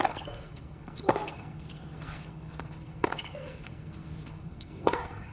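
Tennis ball being struck back and forth in a baseline rally on a hard court: four sharp hits, spaced about one to two seconds apart, over a faint steady hum of the stadium.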